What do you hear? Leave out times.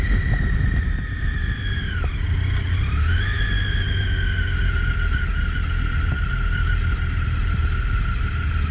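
Motorcycle engine running at low road speed, heard from on the bike over a steady low rumble.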